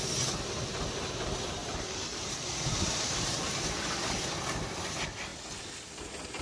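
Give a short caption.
Pressure-washer jet hissing steadily as it sprays water onto a tractor's engine bay and tyre.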